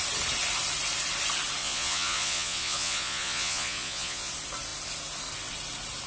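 Raw chicken pieces sizzling in hot oil in a metal kadai as they begin to fry: a steady hiss that eases slightly toward the end.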